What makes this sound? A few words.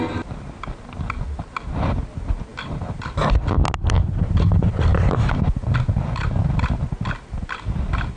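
percussion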